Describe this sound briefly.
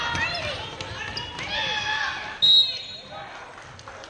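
A referee's whistle.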